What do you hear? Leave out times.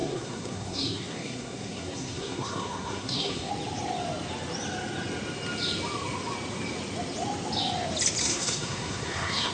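Birds calling in the forest.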